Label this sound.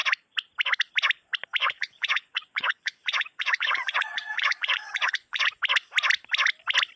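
quail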